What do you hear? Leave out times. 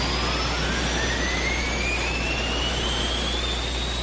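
Recorded rocket launch played back from an RCA Victor stereo tape cartridge: a steady rushing noise with two thin tones that climb slowly in pitch.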